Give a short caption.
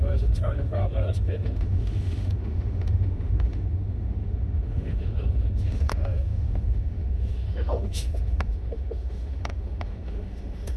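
Steady low road and engine rumble inside a moving car's cabin.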